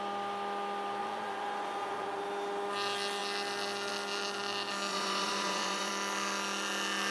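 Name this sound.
router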